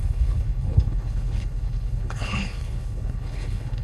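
Low, steady rumble of a Land Rover SUV crawling downhill in low-range first gear on engine braking, heard from inside the cabin, with a single knock about a second in.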